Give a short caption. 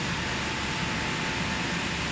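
Tunnel car wash machinery running: a steady, loud rushing noise of water spray and motors.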